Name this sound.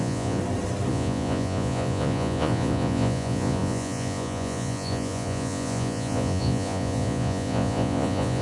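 meat grinder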